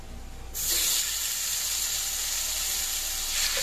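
Pieces of marinated boneless chicken sizzling in hot oil in a nonstick frying pan, a steady hiss that starts suddenly under a second in as the chicken hits the oil.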